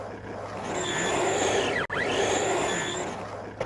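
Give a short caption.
Brushless electric motor of a Redcat Kaiju RC monster truck whining as it is throttled hard and drifted on wet pavement, rising and falling in pitch in short bursts.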